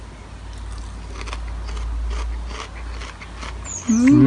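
A person biting into and chewing crisp batter-fried elderflower fritters, with faint crunches. Near the end a voice makes a wordless sound for about a second, rising then falling in pitch.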